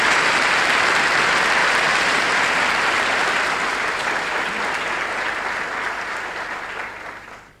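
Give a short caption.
Concert audience applauding.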